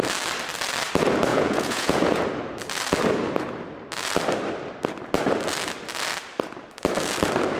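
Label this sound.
firework battery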